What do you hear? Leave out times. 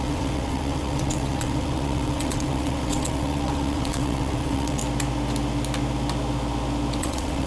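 Irregular clicks of a computer keyboard and mouse.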